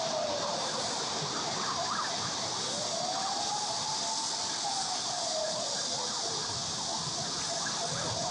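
A siren wailing slowly up and down, one long rise and fall about every five seconds, over a steady high hiss and a low background rumble.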